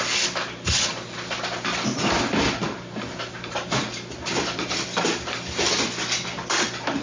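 Scattered sharp knocks and bumps at irregular intervals, about one a second, the loudest a little under 2.5 s in and again near 6.5 s in, over a steady low hum.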